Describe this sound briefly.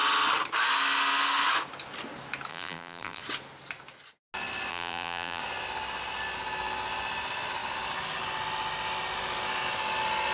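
Clicks and knocks of the plastic toy boat being handled.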